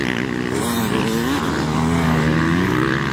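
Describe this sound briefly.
Motocross bike engines racing, revving up and falling off continuously as the bikes work the track.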